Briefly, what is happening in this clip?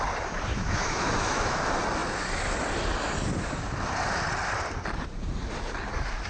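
Wind rushing over the microphone of a skier going downhill, with skis hissing and scraping over packed piste snow in irregular swells as the turns come and go.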